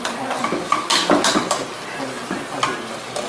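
Spatula scraping and knocking against a stainless steel pot while pork ribs are stirred with garlic and ginger over high heat, as a string of irregular clinks over a faint sizzle.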